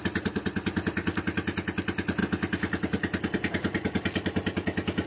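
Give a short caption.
Small boat engine running steadily at an even speed, a fast regular putter.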